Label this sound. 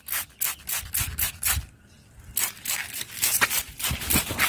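spray bottle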